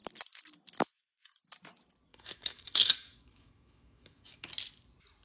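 Long-nosed tweezers tearing and snapping printed PLA support material off a 3D print, in a broken run of sharp clicks and crackles with short pauses, the loudest about two and a half seconds in.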